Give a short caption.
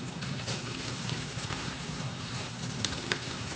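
Pan of vegetables and dried fish in broth boiling on the stove: a steady soft bubbling hiss with scattered small pops and ticks.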